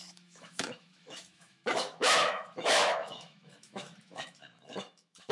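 Puppies barking: a few loud short barks about two to three and a half seconds in, and another near the end.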